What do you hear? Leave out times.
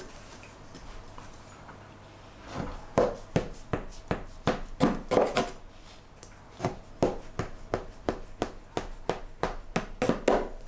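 A knife and hands working raw baklava in a round metal tray. The edges of the stacked phyllo layers are pressed down.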